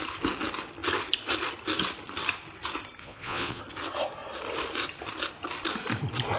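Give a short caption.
Close-miked eating of crispy fried chicken drumsticks: a steady run of crunching bites, chewing and mouth sounds.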